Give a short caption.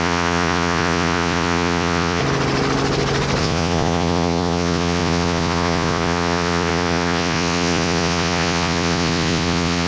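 A loud, steady engine drone with a rushing hiss of wind and water over it.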